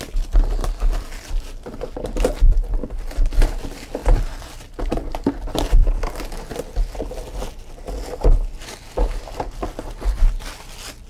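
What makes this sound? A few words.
plastic wrapping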